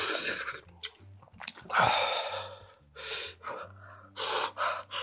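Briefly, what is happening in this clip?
Close-miked eating sounds: slurping and chewing spicy seafood ramen and shellfish, with sharp breathy gasps from the heat of the broth.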